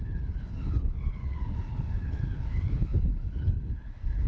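Embraer Legacy 650 business jet's turbofan engines running, a whine of several tones sliding slowly up and down over a loud, fluctuating low rumble.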